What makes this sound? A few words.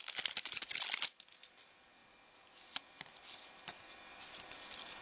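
card pack wrapper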